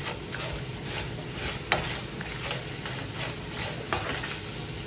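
Corn tortilla squares sizzling as they fry in vegetable oil in a nonstick pan, while a slotted spatula stirs them, tapping and scraping against the pan several times; the sharpest tap comes about two seconds in.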